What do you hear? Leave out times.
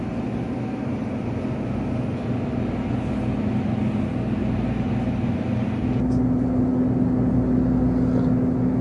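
Steady machine hum with a low droning tone, as from an appliance running.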